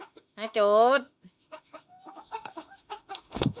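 Silkie rooster clucking low with soft clicks and scuffles, then a single sharp thump near the end as the rooster lunges at the person filming.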